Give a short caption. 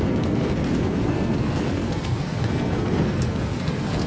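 Steady rumbling rush of a dog sled moving over a snow-packed track, pulled at a run by a team of Hungarian greyhounds.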